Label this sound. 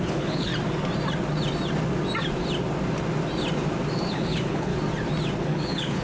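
engine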